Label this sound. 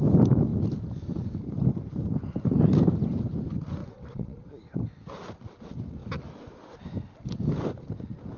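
wind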